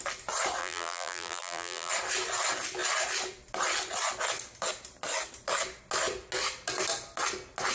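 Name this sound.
spoon stirring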